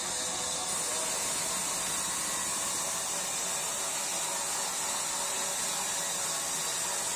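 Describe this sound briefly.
Large sawmill band saw running steadily while a wooden slab is pushed through its blade. It makes a continuous hissing whine with no pauses.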